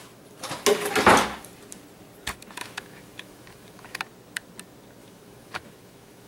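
Close handling noise as a bare laptop motherboard is picked up and carried: a brief loud rustle about half a second in, then a scattered string of light clicks and taps.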